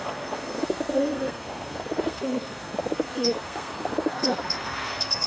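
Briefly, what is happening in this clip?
Feral rock pigeons cooing, many short low throaty coos overlapping through the flock.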